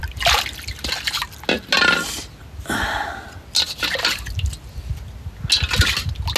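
Short, irregular splashy, drip-like sounds and small knocks, over a low rumble of wind on the microphone.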